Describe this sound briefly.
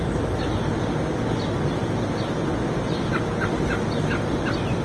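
Small birds chirping.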